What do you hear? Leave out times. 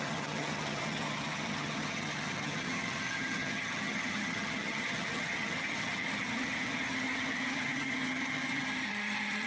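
Bugatti Vento high-speed blender motor starting up and running.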